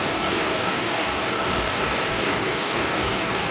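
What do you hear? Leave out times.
Refrigeration compressor machinery running steadily: a continuous loud mechanical roar and hiss with thin, steady high whines, unchanging throughout.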